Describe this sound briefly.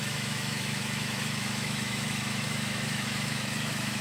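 Peanut grinding machine running steadily, its auger grinding peanuts and pushing them out through the grinder plate: a continuous low mechanical hum that does not change.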